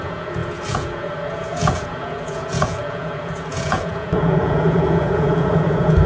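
Chef's knife slicing a red onion on a wooden cutting board: the blade knocks on the board about once a second, five times. A steady low hum comes up in the second half and is the loudest sound by the end.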